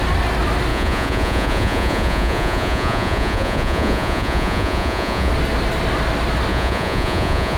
Bahnhofsvorstadt, Bremen, Deutschland - bremen, main station place, tram station
At the tram station place before the bremen main station, The sound of several trams coming in, stopping and leaving the station again.
soundmap d - social ambiences and topographic field recordings
Bremen, Germany, 13 June 2012